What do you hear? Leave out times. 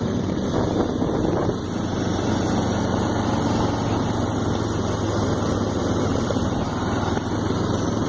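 Several quad ATV engines running steadily, mixed with wind rushing over the microphone.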